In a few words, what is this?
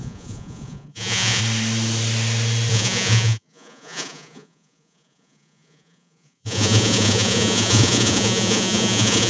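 motor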